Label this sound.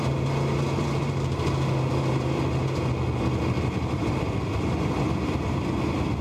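race car engine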